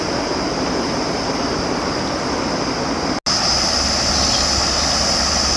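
Steady rush of water spilling over a small stone weir, with a steady high insect drone above it. The sound drops out for an instant a little over halfway through, then comes back slightly louder.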